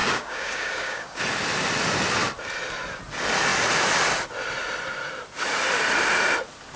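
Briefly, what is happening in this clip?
A man blowing hard on a smouldering paper wick to make it glow, about five long puffs of breath with short pauses between them. The wick is a starting wick that will be used to start an old tractor engine.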